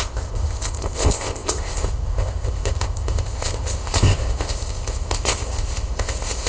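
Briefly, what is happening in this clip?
A 2019-20 Upper Deck Allure hockey card box being unwrapped and opened: wrapper tearing and crinkling in stretches, with scattered sharp taps and knocks as the box and packs are handled. A steady low hum runs underneath.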